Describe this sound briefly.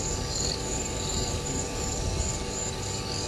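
Night insect chorus: a fast, evenly pulsed high trill with slower, irregular chirps from other insects beneath it, over a faint steady electrical hum.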